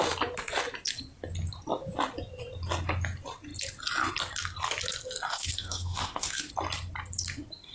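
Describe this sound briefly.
A person chewing a crisp-fried chicken kebab drumstick close to a lapel microphone.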